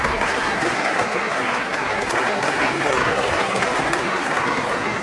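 Applause from a seated parliamentary audience: many hands clapping in a steady, dense patter, easing slightly near the end.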